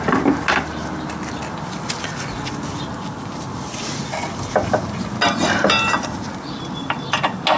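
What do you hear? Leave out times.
Sharp metal clinks and knocks as a rebuilt Honda CB400N front brake caliper is handled and fitted back onto the fork leg over the disc.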